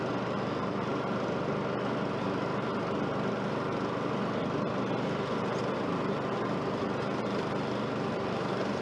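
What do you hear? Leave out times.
Riding mower's small engine running steadily under load while cutting through overgrown grass and weeds.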